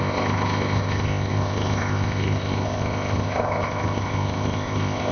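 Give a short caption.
Scroll saw running steadily, its blade moving rapidly up and down as it cuts curves in a wooden puzzle blank.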